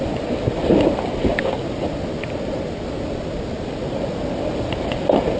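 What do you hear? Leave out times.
Mountain bike rolling through a grassy meadow track: a steady low swish of tyres through grass, broken by scattered knocks and rattles from the bike over bumps.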